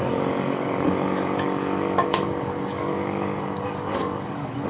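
An engine running steadily at an even pitch, with a few faint clicks.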